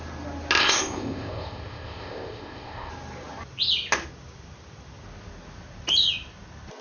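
Small metal compressor-pump parts clinking as they are set into a stainless steel bowl. A sharp, ringing clink comes about a second in, with lighter clinks around four seconds and again near six seconds.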